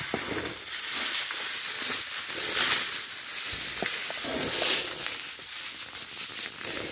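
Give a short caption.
Handling noise on a phone's microphone.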